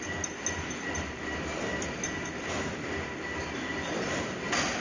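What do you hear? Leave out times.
Steel wire nail making machine running: a loud continuous metallic clatter with a steady high whine.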